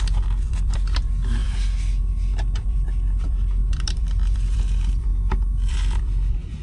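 A steady low rumble inside a truck cab with scattered clicks and scrapes of handling; the rumble cuts off suddenly near the end.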